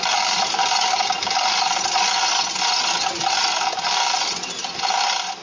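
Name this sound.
sand mold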